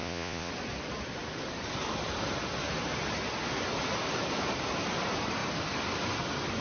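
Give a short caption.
Ocean surf.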